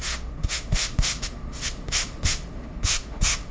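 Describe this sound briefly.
Cardboard toilet-paper tube rubbed and scratched with the fingers close to the microphone.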